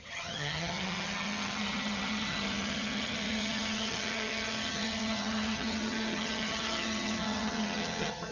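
Corded Ryobi random orbital sander spinning up about a quarter second in and running steadily, a steady motor hum with the hiss of the sanding pad on a flywheel's clutch face, then cutting off shortly before the end. This is a makeshift resurfacing of the flywheel face in place of a machine-shop job.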